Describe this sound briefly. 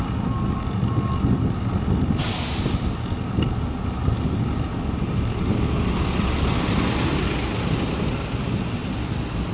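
Steady rumble of city traffic and wind on a bicycle's handlebar-mounted GoPro riding over wet pavement.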